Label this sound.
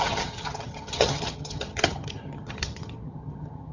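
foil wrapper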